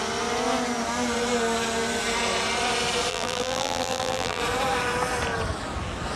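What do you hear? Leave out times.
Hubsan Zino 2 quadcopter's propellers whining steadily as it climbs away, the pitch wavering slightly.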